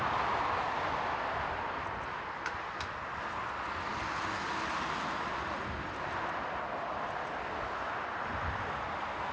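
Rolls-Royce Trent 1000 jet engines of a Boeing 787 airliner running at low thrust as it taxis, a steady rushing noise.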